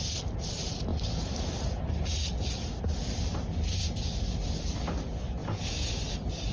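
A small hand tool scraping and pushing loose model-railway ballast grit along a board: a faint series of short, irregular scratchy strokes.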